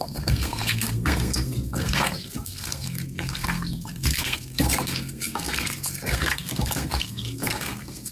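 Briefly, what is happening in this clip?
Raw chicken pieces being squeezed and turned by a gloved hand in soy sauce marinade.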